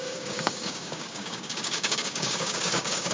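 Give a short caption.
Automatic car wash heard from inside the car: water spray hissing and cloth strips or brushes scrubbing and slapping across the windshield and body.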